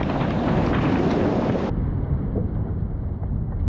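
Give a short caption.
Wind noise on the microphone over surf washing onto a cobble beach, with scattered sharp clicks of rounded beach stones knocking together.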